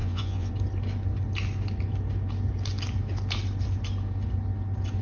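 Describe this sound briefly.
Eating sounds: scattered crisp snaps and crackles of fresh herbs and vegetables being torn by hand and chewed, over a steady low hum.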